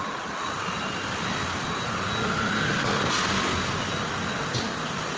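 A few sharp knocks from a fish being cut on a wooden block, a pair about two and a half seconds in and one more near the end, over steady background noise.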